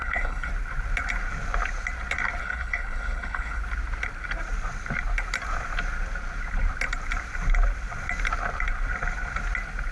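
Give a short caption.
Water rushing and splashing along the hull of a J/24 sailboat under way.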